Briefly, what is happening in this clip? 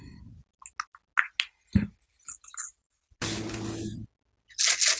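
Small plastic containers and a plastic toy compact handled by hand.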